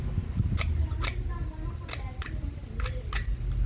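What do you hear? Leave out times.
A utility knife's steel blade scraping along a flat screwdriver's metal shaft to clean residue off it, in about a dozen short, sharp scrapes at an uneven pace.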